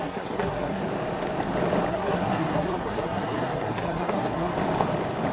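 Golf cart driving over a gravel road: the tyres crunch steadily on the gravel, with scattered clicks and small knocks from the bumps, and a faint steady whine running through it.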